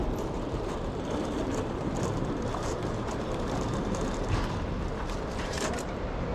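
Metal airport luggage trolley pushed over paving: the wheels rolling with a steady rumble, the wire frame rattling with many small clicks.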